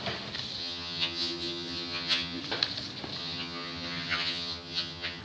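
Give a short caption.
A sheet of paper rustling and crackling as it is folded by hand, with many short sharp crackles and taps as fingers press and smooth the creases flat.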